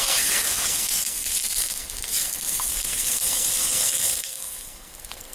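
Meat sizzling on a wire grill over hot charcoal, a steady hiss with a few sharp pops. About four seconds in there is a click and the sizzle drops away.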